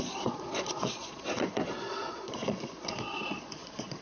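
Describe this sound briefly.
A long screwdriver turning out a screw from a motorhome window frame: irregular small clicks and scrapes of the blade and screw, a few of them louder.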